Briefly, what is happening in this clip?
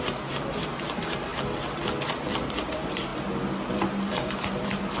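A deck of cards being overhand-shuffled by hand.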